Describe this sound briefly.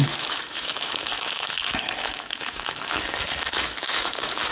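Clear plastic bags and wrapping crinkling and rustling as they are handled, a bag of small packets of square acrylic diamond-painting drills among them. The crinkling comes in irregular bursts.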